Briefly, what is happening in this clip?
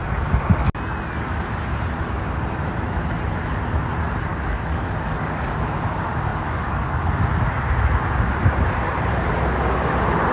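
Airport ambience.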